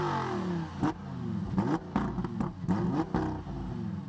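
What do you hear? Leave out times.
Lamborghini Huracán STO's 5.2-litre V10 revving hard on the move through repeated gear changes. The pitch climbs and drops sharply at each shift, with falling sweeps as it slows, and sharp cracks from the exhaust at several points.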